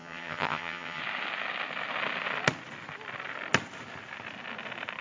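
Aerial firework shells bursting: a quick pair of bangs about half a second in, then two single sharp bangs about a second apart in the middle, over a steady noisy background.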